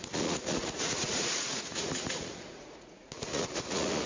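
Aerial fireworks bursting overhead: a dense run of bangs and crackling. The bursts ease off briefly a little before three seconds in, then a fresh salvo goes off.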